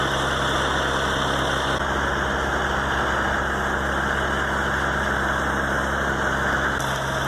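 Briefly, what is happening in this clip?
Fire engine's engine running steadily, driving its pump to supply the hose line, with a steady hiss over it.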